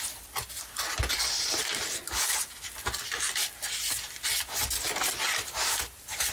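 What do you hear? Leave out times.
Pages of a handmade junk journal being turned and handled: faint paper rustling and rubbing, broken by a few soft thumps.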